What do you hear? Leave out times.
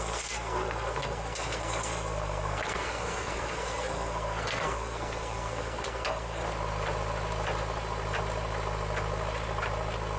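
JCB backhoe loader's diesel engine running steadily while its rear arm digs soil, the engine note shifting several times as it works. A few sharp knocks stand out.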